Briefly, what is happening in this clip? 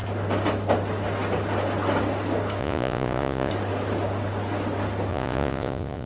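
Electrolux EWF 16589 W front-loading washing machine in the wash phase of a 60 °C cotton programme, its drum tumbling wet laundry with water sloshing over a steady hum.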